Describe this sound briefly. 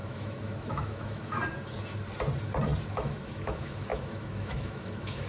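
A wooden spoon stirring and folding cooked rice into hot melted sugar syrup in a metal pot, with a steady sizzle.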